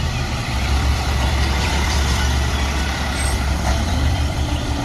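Garbage truck's diesel engine running with a steady low rumble.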